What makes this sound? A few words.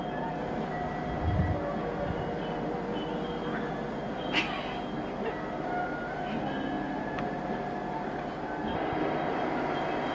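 machine hum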